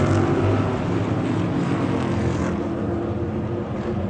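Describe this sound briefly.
A line of NASCAR Cup Series stock cars passing one after another at part throttle behind the pace car, their V8 engines droning.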